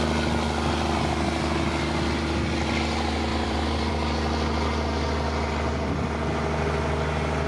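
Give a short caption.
Diesel engine of heavy road-building machinery running steadily.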